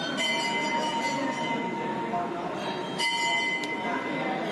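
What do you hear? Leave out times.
Hanging temple bells struck several times. Each strike rings on with clear, steady high tones that overlap the next, over the murmur of a crowd.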